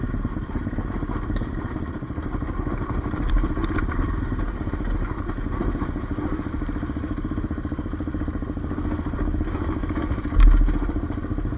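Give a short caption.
Hawk 250 DLX dual-sport motorcycle's single-cylinder four-stroke engine running at a steady pace while riding a rough dirt trail, with light clattering from the bike over stones.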